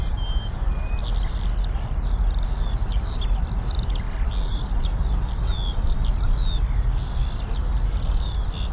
Tempelhofer Feld, Berlin - skylarks and others
sunset, open meadows with high grass, Eurasian skylarks (Alauda arvensis), common kestrel (Falco tinnunculus), corn bunting (Emberiza calandra) among others. People passing-by. Various anthropophonic sounds in the distance.
(SD702, MKH8020)